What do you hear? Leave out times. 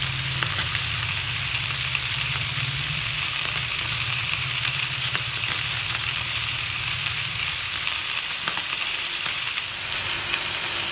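Whole spice-rubbed fish sizzling on a hot ridged grill pan, a steady sizzle with many small crackles as the fish is grilled near done.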